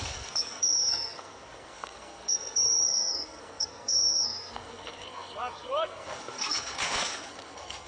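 A gun dog whistle sounding three long, clear high blasts, each dipping slightly in pitch, over the first five seconds, then one short pip later on. A man's shout comes about six seconds in, and a short burst of noise follows near the end.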